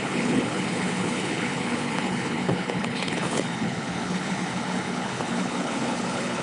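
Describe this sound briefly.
Steady mechanical hum of tunnel car wash machinery, heard from inside a car's cabin.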